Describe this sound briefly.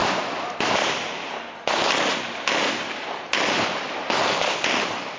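Handgun shots on an IPSC practical shooting stage: dozens of sharp cracks, each with a short echo, fired in quick irregular strings with brief pauses between them.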